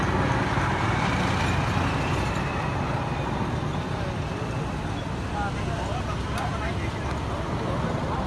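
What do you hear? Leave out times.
Steady road traffic noise with a low engine rumble, with bystanders talking over it.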